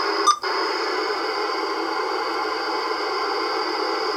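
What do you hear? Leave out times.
Sideband CB radio receiver hissing with static and skip, with no interference buzz. Short beeps come singly and in quick runs as the channel knob is clicked through the channels, each one briefly cutting the static.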